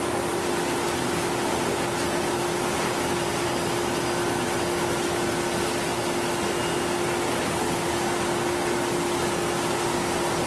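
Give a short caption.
An engine or motor running steadily: a constant hum under an even mechanical noise, with no change in speed.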